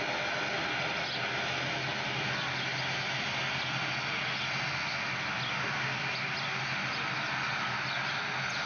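ATR 72 turboprop airliner taxiing, its two Pratt & Whitney PW127 turboprop engines running steadily at taxi power.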